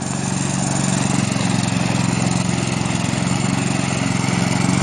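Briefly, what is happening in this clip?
Solo petrol walk-behind lawn mower engine running steadily as the mower cuts grass.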